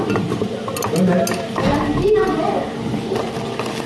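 Coffee capsules clicking and knocking against the side of a clear jar as they are put in and set in place one at a time, a series of separate sharp clicks.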